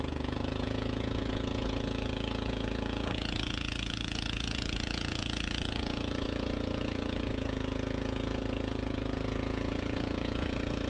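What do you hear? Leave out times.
Small boat engine running steadily, its pitch wavering slightly.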